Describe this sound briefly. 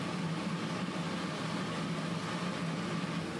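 Kitchen noise in a grilled-fish restaurant: a steady low mechanical hum over a constant hiss.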